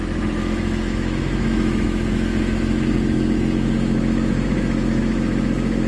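Kubota BX-series compact tractor's small three-cylinder diesel engine running steadily, heard from the operator's seat.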